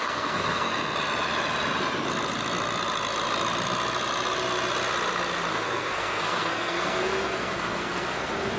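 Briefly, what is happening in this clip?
A Kubota M6040SU tractor's four-cylinder diesel engine runs steadily under load as it pulls a rotary tiller through a flooded paddy.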